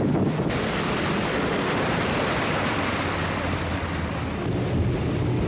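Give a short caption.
Wind buffeting the microphone on a moving motorboat, over the steady drone of the boat's engine and rushing water.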